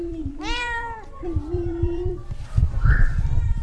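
Seal-point Siamese cat meowing at close range. A long, level, low call is followed about half a second in by a sharper meow that rises and falls, then another long, level call. Low bumps and a rustle come near the end.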